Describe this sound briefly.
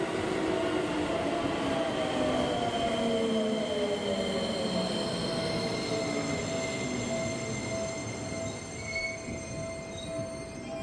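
Seibu 20000 series electric train with Hitachi IGBT-VVVF inverter braking into a station: the inverter and motor whine falls steadily in pitch as the train slows, over wheel and rail noise. As it comes to a stop, higher-pitched tones come in.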